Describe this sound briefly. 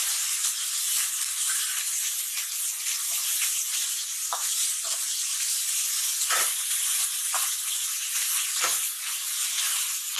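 Ridge gourd, onion and spices frying in hot oil in a wok, a steady sizzle. A metal spatula scrapes and clinks against the wok a few times.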